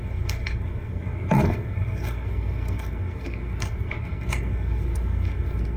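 Close-miked chewing of a mouthful of beef biryani with the lips closed: scattered soft wet mouth clicks, with one louder thump about one and a half seconds in, over a steady low hum.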